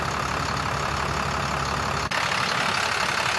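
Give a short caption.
International DT466 inline-six diesel starting.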